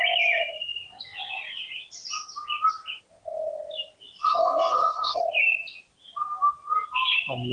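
Wild birds calling: a faint scatter of short chirps and whistled notes from several birds, overlapping throughout.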